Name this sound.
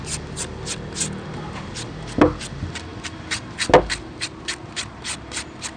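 mango shredder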